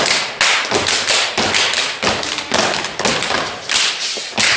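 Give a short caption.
Step team stepping in unison: rapid rhythmic stomps of dress shoes on the stage with hand claps.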